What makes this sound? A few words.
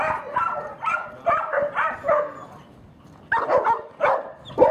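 dog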